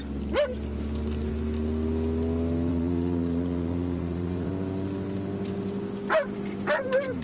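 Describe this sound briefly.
Alaskan Malamute barking in short bursts of sharp barks.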